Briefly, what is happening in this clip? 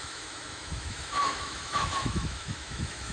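Small steam tank locomotive starting off slowly with its cylinder drain cocks open.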